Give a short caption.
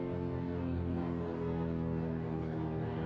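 Paramotor engine and propeller running steadily under power, with wind noise.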